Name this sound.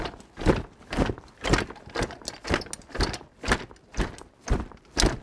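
knocking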